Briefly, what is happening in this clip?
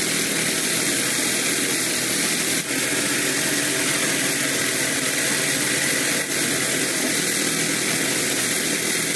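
Small gasoline engine running steadily, powering a rice thresher while bundles of rice stalks are fed through it.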